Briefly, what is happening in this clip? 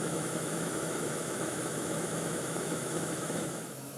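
Small canister gas camping stove's burner running with a steady hiss under a pot of heating water.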